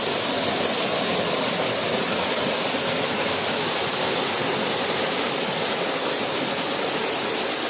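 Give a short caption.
Small waterfall pouring into a rock pool.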